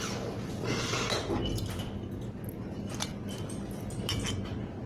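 Metal pieces of a zinc alloy herb grinder being handled and pulled apart: a brief scraping, then three sharp metallic clicks.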